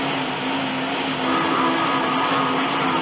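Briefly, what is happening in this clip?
Bowflex M7 Max Trainer worked hard at a steady pace: a constant whir from its air-resistance fan.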